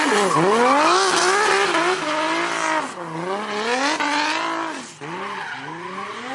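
BMW drift car's engine revving up and down over and over as it slides, with tyres squealing and skidding. The revs dip briefly twice, then climb steadily near the end.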